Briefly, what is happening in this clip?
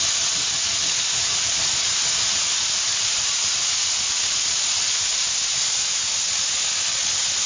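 Geared Shay steam locomotive working up a grade with a loud, steady hiss of steam.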